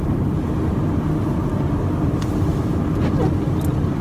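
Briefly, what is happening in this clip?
Steady cabin noise of a car driving along a snow-covered road: a low, even rumble of engine and tyres.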